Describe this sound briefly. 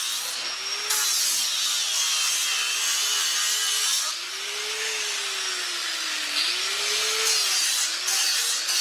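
Handheld angle grinder grinding down a rough cut on a steel dozer blade to clean it up for welding. The motor's pitch sags and recovers again and again as the disc bites into the steel and is eased off, over a steady hiss of abrasive on metal, with a few very short letups.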